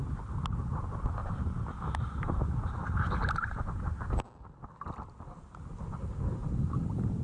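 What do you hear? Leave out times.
Lake water sloshing and churning around a wader's legs as he moves through it, with wind buffeting the microphone.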